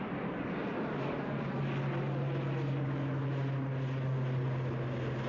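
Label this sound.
airplane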